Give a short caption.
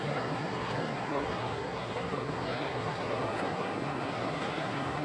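Steady loud rumble and hiss of trains in a covered railway station, beside a standing SBB intercity train, with a few faint clicks.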